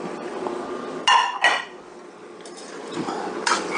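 Metal utensil clanking and scraping against a pan and dish as cooked chicken is added back into a pan of stir-fried vegetables, with two ringing clanks about one and a half seconds in and more clattering near the end.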